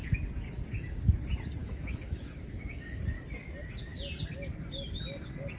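Dusk chorus of many birds chirping and twittering. From about three and a half seconds in, a low note repeats about three times a second. A few low bumps sound under it, the loudest about a second in.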